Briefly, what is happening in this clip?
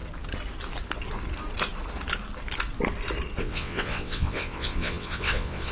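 Two people chewing and smacking their lips over mouthfuls of chicken biryani eaten by hand: an irregular stream of wet mouth clicks and smacks, close to the microphone.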